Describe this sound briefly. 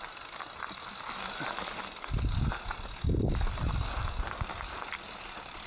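Mountain bike riding down a rocky dirt singletrack: rolling tyre noise with the bike rattling and clicking over stones.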